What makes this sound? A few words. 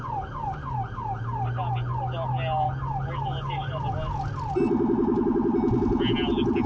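police siren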